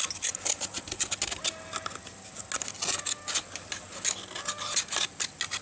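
A small metal tool scraping, clicking and prying at the torn rim of an old rusted steel fuel filter casing: a quick, irregular run of sharp clicks and scrapes.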